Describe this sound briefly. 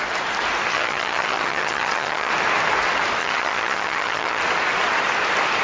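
Concert audience applauding after a string quartet performance ends.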